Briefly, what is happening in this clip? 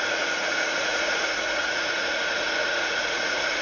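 Handheld craft heat tool (embossing heat gun) blowing hot air steadily to dry wet acrylic paint.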